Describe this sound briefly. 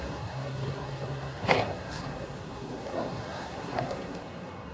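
Still R20-16 electric forklift.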